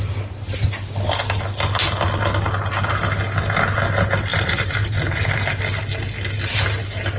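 Hot water poured from an electric kettle into a mug of instant latte powder: a faint, steady pour over a low hum.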